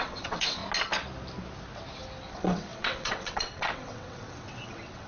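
Small ceramic serving bowls clinking and knocking against each other and the counter as they are set out. There is a short run of sharp clinks about half a second in and a busier cluster about two and a half seconds in.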